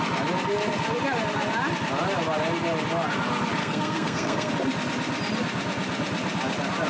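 Auto-rickshaw engine idling with a steady, rapid beat, with voices talking faintly over it.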